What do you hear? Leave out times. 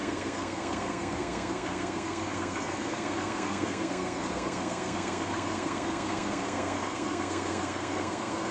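A car door handle clicks and a few light knocks follow.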